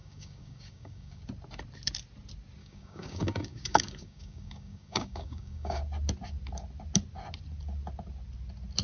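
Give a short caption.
Scattered small clicks and scrapes of a thin metal pin tool and pick working at the terminals of a plastic ISO speaker connector, trying to push the crimped pins out, with the wires of the harness rustling. A steady low hum runs underneath.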